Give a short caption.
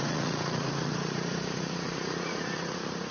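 A motor vehicle passing by.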